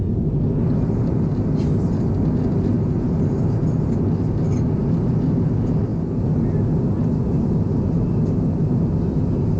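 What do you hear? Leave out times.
Steady, low cabin noise of an Airbus A350-900 in flight, heard inside the cabin beside the wing: airflow over the fuselage mixed with the drone of its Rolls-Royce Trent XWB engines.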